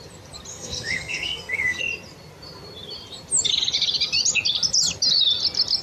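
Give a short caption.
Songbirds singing at dusk: scattered chirps and short phrases throughout.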